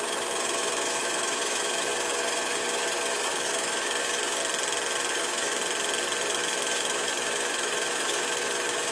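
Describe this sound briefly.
Film projector running steadily: an even mechanical whirr with hiss and constant hum tones that do not change.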